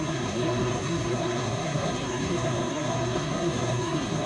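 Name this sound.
milling machine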